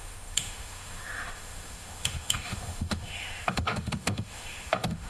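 Computer keyboard and mouse clicks: a few scattered single clicks, then a quick run of keystrokes from about four seconds in, over a low steady hum.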